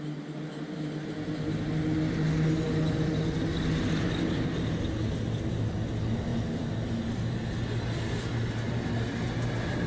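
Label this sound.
freight train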